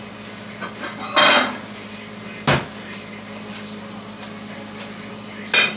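Dishes and kitchen utensils clinking and knocking: four separate short clinks, the loudest about a second in with a brief ring, over a faint steady hum.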